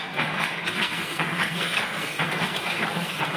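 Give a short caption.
Bolt-making machinery running steadily: a vibratory bowl feeder rattling its load of bolt blanks and the forming machine it feeds working nonstop. It makes a loud, constant mechanical hum under a dense, fast metallic clatter.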